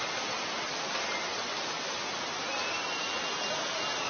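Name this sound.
outdoor ambience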